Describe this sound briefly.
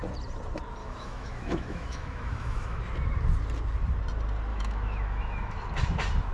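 Plastic toy figures clicking and knocking against each other and the table as they are picked up and handled, with a few sharper knocks. Under them are a low rumble and faint background voices.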